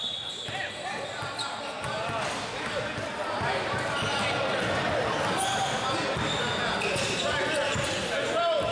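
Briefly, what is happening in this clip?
Indoor basketball game in a large gym: many voices talking and calling out, and a basketball bouncing on the hardwood floor during free throws.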